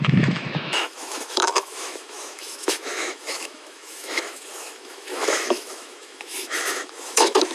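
Felt-tip marker scratching over cardboard as it traces around a telescope tube, with rustling and handling of the tube and box, and a few sharp knocks about one and a half seconds in and near the end.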